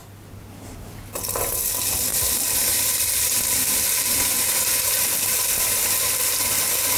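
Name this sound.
frying onion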